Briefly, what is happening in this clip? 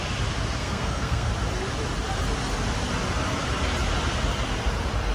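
Steady street traffic noise: an even low rumble with a hiss above it and no single event standing out.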